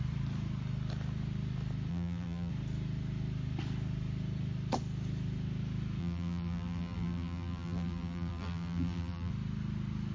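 Tractor engine idling steadily, with one sharp click about four and a half seconds in.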